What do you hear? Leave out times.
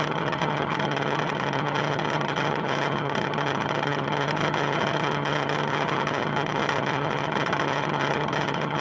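Steady drone inside a KC-135 Stratotanker's boom operator pod in flight: engine and airflow noise carried through the airframe, with a low hum.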